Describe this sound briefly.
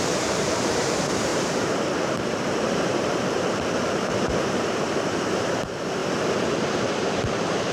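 Floodwater rushing through a breach in a river embankment: a loud, steady churning of water with a few short clicks. The river has burst its embankment under a flash flood from the hills.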